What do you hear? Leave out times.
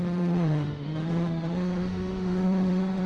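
Multirotor's electric motors and propellers humming in flight, heard from the onboard camera, with a thin high whine above the hum. The pitch slides up and down as the throttle changes, dipping briefly a few times, over a steady rush of air.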